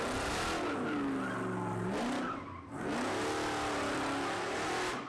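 Car engine revved hard twice, each time climbing and then falling in pitch, under a loud rushing hiss, with a brief drop between the two pulls.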